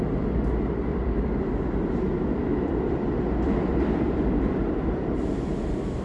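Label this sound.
subway train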